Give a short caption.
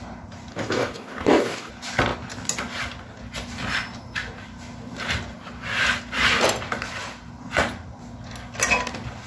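Hands handling a Hover-1 Buggy's metal frame tubes and small plastic parts while fitting a screw: scattered small clicks, taps and scrapes.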